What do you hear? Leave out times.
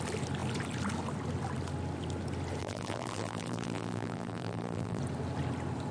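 Kayak paddle strokes in river water.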